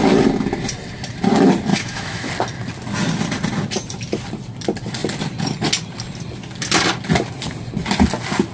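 Packaging rustling and crinkling with scattered clicks and light knocks as items are handled and unpacked, the sharpest knock about six and a half seconds in.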